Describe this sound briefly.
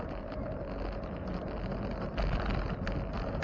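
Steady wind noise on the microphone of a camera riding along on a bicycle, with road and tyre noise underneath.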